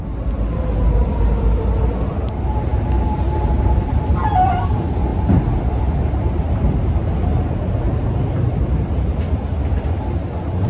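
Outdoor city background: a steady low rumble of traffic, with a short falling squeal about four and a half seconds in and a few faint clicks.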